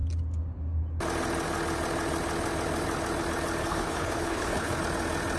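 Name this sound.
diesel engine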